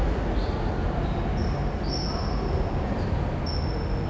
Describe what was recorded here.
Fieldrecording by Laura Loaspio, zoom H4n, Documentaire one-take fieldrecording doorheen de voetgangerstunnel van Antwerpen: van rechteroever (de stad) naar linkeroever (buiten de stad) van Antwerpen. Opgenomen op een warme dag in April waardoor er heel veel fietsende toeristen richting de stad trokken. Interessant aan deze plaats zijn de oer oude houten roltrappen die nog net klinken zoals vroeger omdat ze niet worden beïnvloed door geluiden van buitenaf en anderzijds de specifieke akoestiek van deze tunnel.